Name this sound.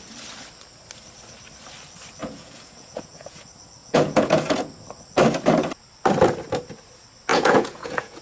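knocks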